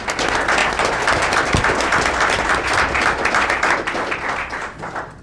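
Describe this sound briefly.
Audience applauding.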